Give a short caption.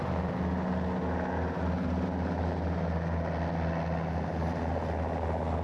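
Twin-turbine NH90 military helicopter running loud: a fast, steady rotor beat under a thin high turbine whine as it lifts off and flies.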